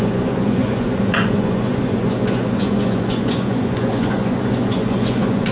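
Light clicks and taps of a hard plastic pedal being fitted against the arm of a Cubii Jr elliptical while its screw holes are lined up. One sharper click with a short ring comes about a second in, over a steady low hum.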